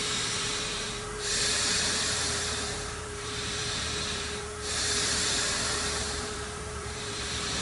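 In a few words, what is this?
breathing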